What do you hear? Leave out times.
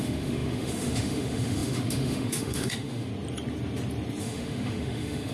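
Noodles being slurped from a bowl of bakso, with a few short clinks of a plastic spoon and utensil against the ceramic bowl, over a steady low background rumble.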